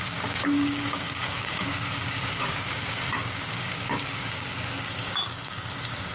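Sliced onions sizzling in hot vegetable oil in a pan at the start of a light fry. A steel spoon stirs them, scraping and giving about seven sharp clicks against the pan.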